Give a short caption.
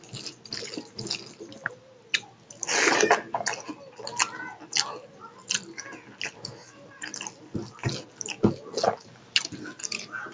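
A person chewing mouthfuls of rice and egg curry eaten by hand, with many small wet clicks throughout and the rice being mixed by hand in a steel plate.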